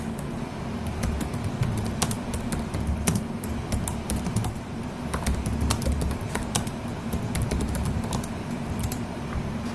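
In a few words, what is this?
clicking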